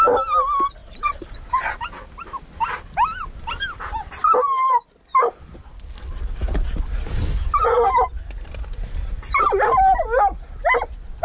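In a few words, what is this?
dog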